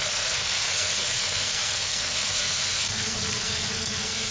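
Cauliflower and potato pieces, freshly added to hot oil, sizzling steadily in a steel wok while being stirred with a flat metal spatula.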